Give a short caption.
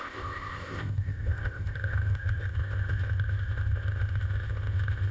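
Portable fire pump engine running hard at high revs with a loud, steady drone.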